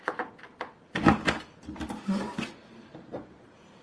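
Corner-rounder punch of a Stampin' Up envelope punch board being pressed down on paper: a series of sharp plastic clicks and knocks, the loudest about a second in, with paper and board handling between them.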